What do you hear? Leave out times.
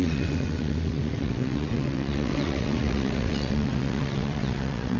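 Road traffic in a city street: car engines running and passing in a steady low rumble.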